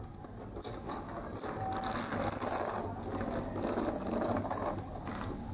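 Small plastic toy construction vehicles pushed and rolled along a board, their wheels and gears clicking and rattling, with a couple of sharp plastic knocks in the first two seconds.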